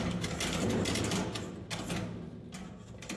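Sugarcane stalk being worked through a spring-loaded manual sugarcane peeler, its blades scraping off the rind in a rapid run of crackling scrapes that eases off briefly past the middle.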